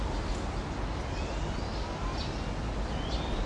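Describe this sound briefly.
Caged songbirds chirping and whistling.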